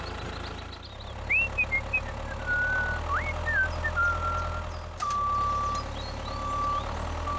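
Steady low engine drone of a small tractor running, with a few short whistling chirps in the first half. From about five seconds in, a steady beeping tone sounds in long pulses, like a reversing alarm.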